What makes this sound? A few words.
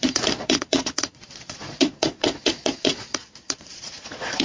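card holder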